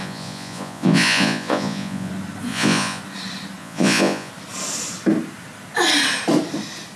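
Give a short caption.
A woman breathing hard through an exercise.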